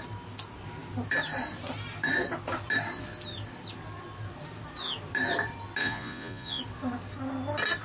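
A metal spoon scraping and clinking against a metal pot of cooked rice and its metal lid, in about ten irregular sharp clinks with a short ring.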